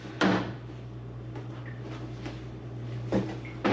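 Plastic clips of a dishwasher's outer door panel snapping into the inner door as the panel is pushed home: a sharp snap about half a second in, then a lighter one and another sharp snap near the end.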